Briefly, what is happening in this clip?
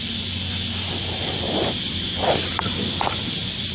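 A steady, high-pitched chorus of insects.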